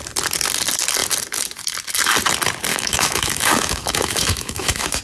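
Foil wrapper of a baseball trading-card pack being torn open and crinkled by hand: a dense crackling, loudest about halfway through.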